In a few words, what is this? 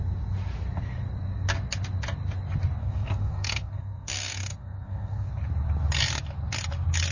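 ratchet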